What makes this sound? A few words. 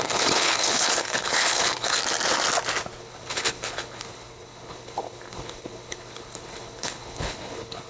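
plastic bag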